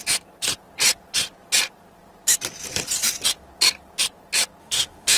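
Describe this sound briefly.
Arduino-driven Rubik's cube solving robot at work.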